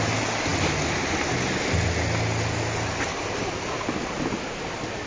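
Steady rushing of a small creek's running water, with a low rumble on the microphone during the first three seconds.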